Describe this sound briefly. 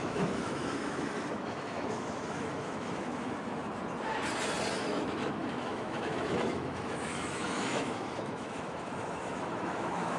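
Loaded flatcars of a freight train rolling past on jointed track.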